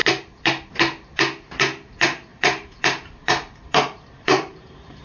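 Claw hammer driving a nail into the lap joint of a wooden five-frame nuc hive box: about a dozen steady, even blows, roughly two and a half a second, that stop about four seconds in.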